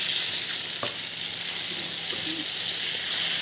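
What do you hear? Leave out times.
Sardines frying in a pan of hot oil, a steady high sizzle, nearly done. A few light clicks of metal tongs against the pan as the fish are turned.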